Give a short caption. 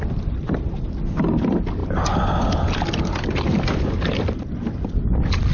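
Wind rumbling on the microphone over water lapping against a plastic kayak hull.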